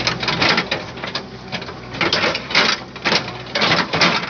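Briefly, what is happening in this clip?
JCB backhoe's diesel engine running steadily, under a dense, irregular crackle of clicks and knocks.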